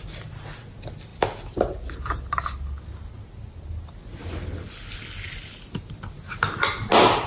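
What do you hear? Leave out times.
Close-up handling sounds.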